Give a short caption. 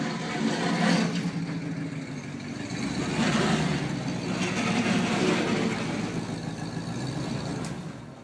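Propel Del Ray 49.5cc scooter engine idling steadily.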